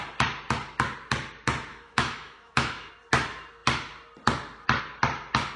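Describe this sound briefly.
Basketball dribbled hard on a concrete garage floor.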